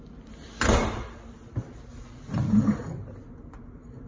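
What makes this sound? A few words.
faucet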